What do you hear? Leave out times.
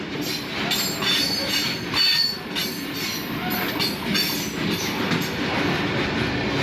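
Freight train's goods wagons rushing past at speed, a continuous rumble with rapid, irregular metallic clatter from the wheels on the rails.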